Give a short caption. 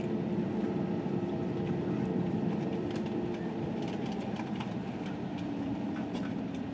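Airbus A320-232 cabin noise from a window seat behind the wing.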